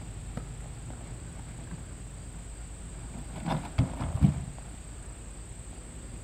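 Steady high-pitched insect chirring, with a short cluster of knocks and rustles about four seconds in.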